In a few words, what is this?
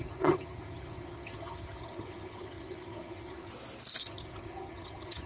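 rice cake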